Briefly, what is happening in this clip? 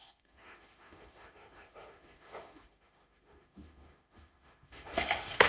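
Dry pet food poured into a metal bowl.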